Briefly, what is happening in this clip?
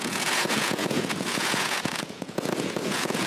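Wolff 'The Throne' 346-shot double fan-shaped firework compound firing in rapid volleys: a dense stream of launch shots and bursting stars.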